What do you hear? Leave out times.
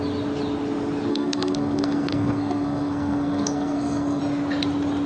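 A few faint metallic clicks of an 8 mm socket as a water pump bolt is loosened by hand, over a steady hum.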